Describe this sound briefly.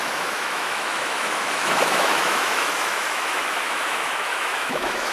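Small waves washing up onto a sandy beach.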